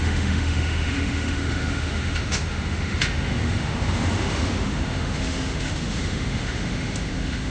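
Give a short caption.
A motor vehicle engine running nearby: a steady low hum that eases off slowly, with a few short clicks scattered through it.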